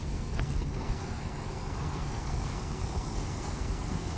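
A harbour tugboat's engines and propeller wash running close by as it manoeuvres: a steady low rumble.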